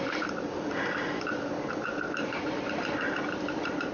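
Shredded cheddar shaken from a plastic measuring cup onto a casserole: faint, irregular soft ticks and patter as the shreds land, over a faint steady hum.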